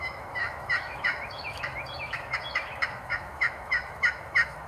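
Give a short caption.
Blackstone glass-over-walnut turkey pot call worked with a two-piece diamond wood striker, playing two long runs of turkey yelps. Each run speeds up and grows louder.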